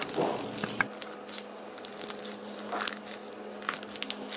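Red mesh stress ball of gel beads being squeezed and kneaded by hand, making quiet, irregular sticky crackles and squelches as the beads push through and slip back against the netting.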